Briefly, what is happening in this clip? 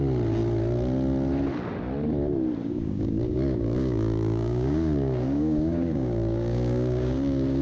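Pit bike's single-cylinder four-stroke engine, heard from the rider's helmet, revving up and easing off again and again as the bike accelerates, shifts and slows for turns.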